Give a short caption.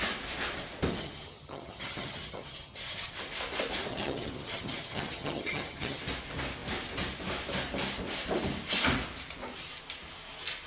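Cardboard box and its packing rubbing and scraping as they are handled and pulled apart.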